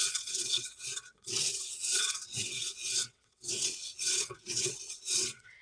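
Tarot cards being shuffled by hand: a string of short, dry rustling bursts with a couple of brief pauses.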